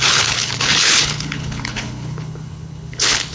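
Clear polythene bags crinkling in three short bursts as the hard plastic TV base stands inside them are handled and pulled out.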